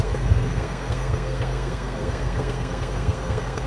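Stew simmering in an aluminium wok over a gas burner, with a steady low rumble and a few light knocks of a wooden spatula stirring.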